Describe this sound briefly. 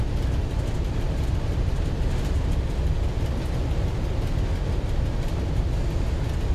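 M62 diesel locomotive's two-stroke V12 engine running steadily under power at about 100 km/h, heard from inside the cab together with the wheels running on the rails.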